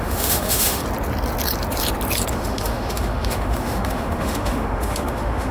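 A Maltese dog crunching and chewing pieces of raw cucumber, with irregular sharp crunches over a steady low background noise.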